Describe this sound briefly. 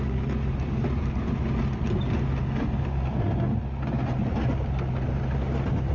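Kubota KX121-3 mini excavator's diesel engine running steadily as the machine tracks along.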